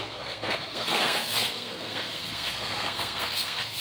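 Granulated sugar poured from a plastic bag into a pot of water, a steady hiss with the bag rustling in bursts.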